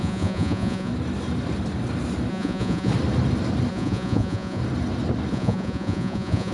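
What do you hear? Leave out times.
Pakistan Railways diesel-electric locomotive running along the line at speed, heard from the cab doorway: a steady engine drone under wind and the noise of wheels rolling on the rails, with scattered clicks from the track.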